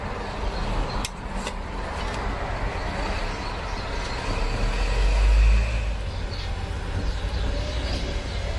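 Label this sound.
utensils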